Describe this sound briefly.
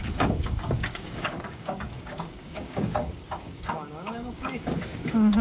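Wind buffeting the microphone on a small flat-bottom boat.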